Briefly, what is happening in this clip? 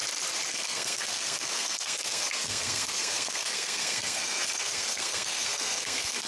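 Heavy monsoon rain pouring onto muddy ground and splashing into the runoff water flowing over it: a steady hiss dotted with the clicks of countless drops.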